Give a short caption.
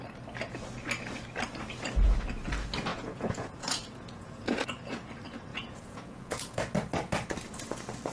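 Close-up eating sounds: crunchy bites and chewing, with chopsticks and a fork clicking against a ceramic dish.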